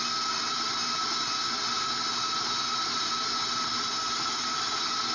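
Electric stand mixer's motor whirring up to speed with a rising whine, then running at a steady pitch as it whips softened cream cheese in a steel bowl.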